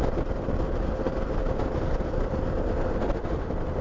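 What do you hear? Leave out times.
Yamaha XT660Z Ténéré's single-cylinder engine running at steady cruising speed, with a steady low drone and a rush of riding wind across the microphone.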